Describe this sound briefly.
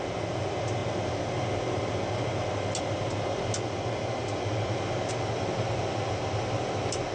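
Steady fan hum of bench test equipment, with several sharp clicks spread through it as the signal generator's controls are turned up for a 20 Hz full-power test.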